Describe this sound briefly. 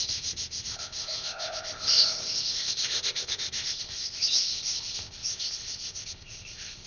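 Fine 1000-grit sandpaper rubbed by hand over the painted steel tube of a motorcycle frame in quick, short back-and-forth strokes.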